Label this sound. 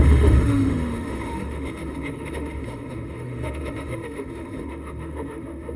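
RC car crash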